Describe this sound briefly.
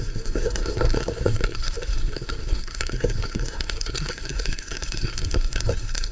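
Underwater rushing and gurgling of water against a submerged camera as a diver swims over a reef.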